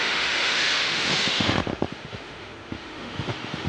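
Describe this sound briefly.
Car-wash foam sprayer hissing steadily as it blasts soap foam onto an SUV, with a steady machine hum underneath.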